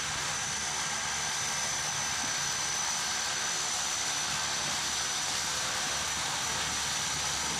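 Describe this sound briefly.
Beechcraft King Air C90A's twin Pratt & Whitney PT6A turboprops at taxi power: a steady high turbine whine over a propeller drone whose pitch drifts as the aircraft rolls past.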